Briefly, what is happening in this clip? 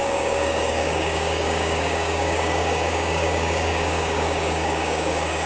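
Treadmill DC motor (1¾ hp, 90 V) with its cooling fan and heavy flywheel, running on its speed controller.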